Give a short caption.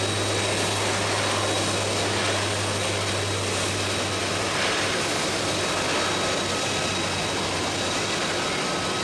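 Airliner engines running at an airport, a continuous rush with a steady high whine.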